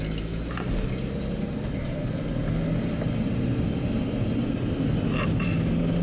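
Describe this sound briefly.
A Honda car heard from inside the cabin pulling away.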